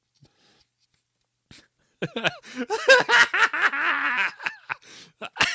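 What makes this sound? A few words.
laughter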